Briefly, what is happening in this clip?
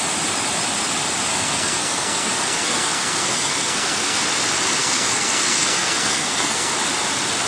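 River water pouring over a low concrete weir and churning into whitewater below it: a loud, steady rush.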